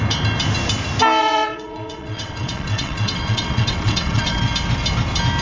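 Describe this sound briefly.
An old diesel locomotive sounds its air horn in a series of blasts for a grade crossing, the last one the longest, over the steady rumble of its diesel engine, which grows louder as the locomotive comes close. The uploader considers this horn bad sounding.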